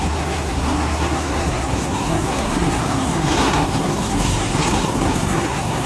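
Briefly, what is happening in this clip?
UD Trucks tractor unit's diesel engine running steadily at low speed while it pulls a lowboy trailer loaded with an excavator.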